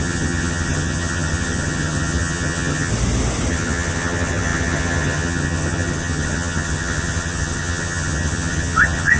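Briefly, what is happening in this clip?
Steady outdoor background hiss.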